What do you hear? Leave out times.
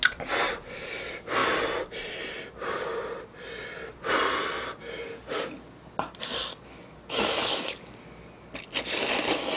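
A person slurping hot instant ramen noodles off chopsticks, about a dozen loud slurps with chewing and small clicks in between.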